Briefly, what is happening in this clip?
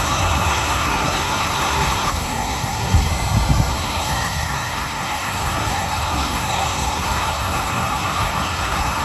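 Electric heat gun running, its fan blowing hot air with a steady whirr, used to soften the adhesive on a motorcycle fork reflector.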